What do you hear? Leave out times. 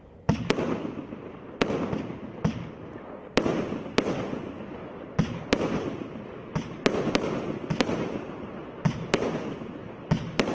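A Black Label 'Twisted Twins' 200-shot firework cake firing.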